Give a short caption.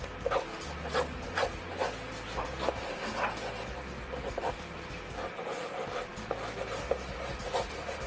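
Pencil graphite scratching across paper in quick, irregular sketching strokes, over a steady low hum.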